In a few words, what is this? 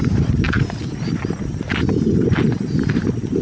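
footsteps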